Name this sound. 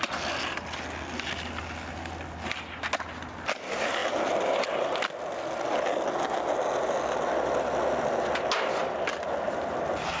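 skateboard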